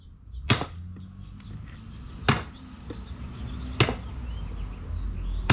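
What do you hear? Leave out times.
Dark Timber Knives Devil's Horn, a large camp knife, chopping into wood.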